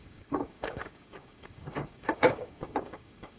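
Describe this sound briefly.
Small sharp clicks and taps from working drawing software with a hand-held input device.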